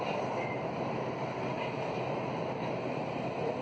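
Alstom AS 02 steel-wheeled metro train running, heard from inside the car: a steady, even noise of wheels on rail.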